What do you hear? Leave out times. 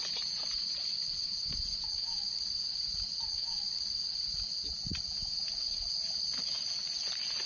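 Steady high-pitched insect chorus, an unbroken buzzing drone, with a few soft knocks and rustles.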